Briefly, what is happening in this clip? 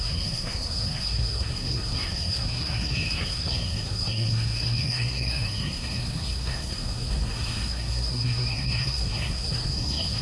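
A steady, high-pitched summer insect chorus trilling without pause, with scattered short bird chirps and a low background rumble.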